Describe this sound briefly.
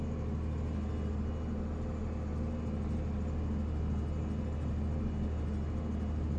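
Farm tractor's diesel engine running steadily under load, heard from inside the cab.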